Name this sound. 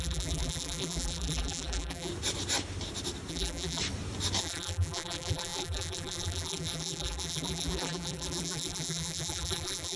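pencil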